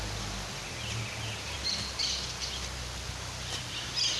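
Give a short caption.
Birds chirping in short scattered calls over low outdoor background noise, with soft thuds and scrapes of a small hand hoe chopping weeds in garden soil.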